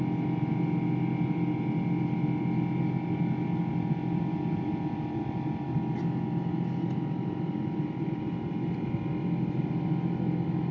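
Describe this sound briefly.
Jet airliner cabin noise in flight: the turbofan engines' steady drone, with several even tones over a rushing hiss, heard inside the cabin.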